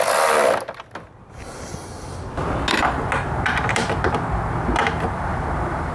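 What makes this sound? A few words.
power tool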